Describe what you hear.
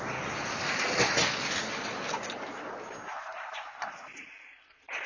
Soundscapes > Urban
Bus arriving 1 3
Where: Tampere Keskusta What: Sound of bus arriving at a bus stop Where: At a bus stop in the morning in a mildly windy weather Method: Iphone 15 pro max voice recorder Purpose: Binary classification of sounds in an audio clip
bus, bus-stop, traffic